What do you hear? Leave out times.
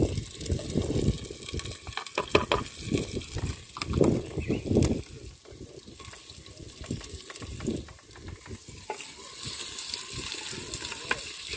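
Sliced red onions frying in hot oil in a clay cooking pot over a wood fire, with irregular knocks and scrapes of a wooden spoon stirring them against the clay.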